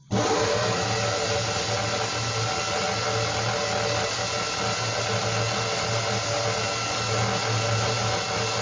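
Corded electric drill starting about a third of a second in and then running steadily as its bit bores into a wall.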